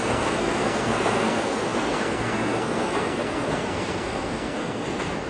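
New York City Subway (G) train running through a station: a steady rumble of wheels on rail that slowly grows fainter.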